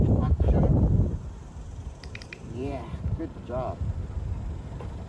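A man gives a dog a short spoken command, "Up." A low rumble of wind on the microphone runs through the first second or so, and a quick cluster of sharp clicks comes just before the command.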